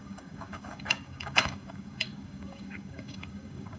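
Slices of fresh-baked pizza pulled apart by hand, the crust giving a few short sharp crackles and clicks, the loudest about one and a half seconds in, over a low steady hum.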